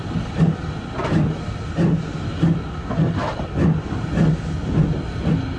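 Southern Region M7 class 0-4-4 tank steam locomotive working under steam, its chimney exhaust beating in a slow, even rhythm of a little under two chuffs a second, with a hiss of steam.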